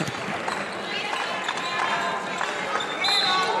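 Basketball being dribbled on a hardwood court over the hum of an arena, with short high squeaks, typical of sneakers on the floor, from about a second in.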